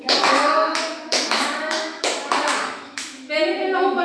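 Hands clapping in quick short groups, a woman's and children's voices mixed in, as a word is clapped out in a classroom sound-awareness game.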